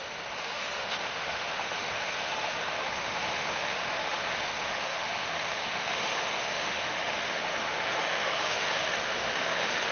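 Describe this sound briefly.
Vintage tractor engine running steadily under a broad rushing noise that slowly grows louder.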